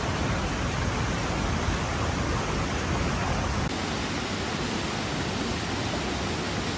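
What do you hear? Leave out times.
Mountain stream rushing over rocky cascades.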